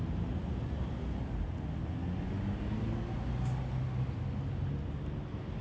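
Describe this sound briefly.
Road traffic: vehicle engines running under a steady rush of road noise, the engine pitch slowly rising and falling.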